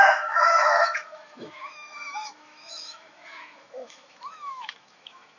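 A loud pitched animal call lasting about a second and a half at the start, then thin high bird chirps and a few sharp clicks near the end.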